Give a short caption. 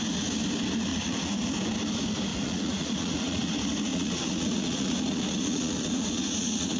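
Boeing 777-300ER's GE90 jet engines running as the airliner rolls out on a wet runway, a steady dense engine noise.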